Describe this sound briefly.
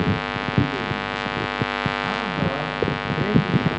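Steady electrical mains hum with a dense stack of buzzing overtones, with a faint voice underneath.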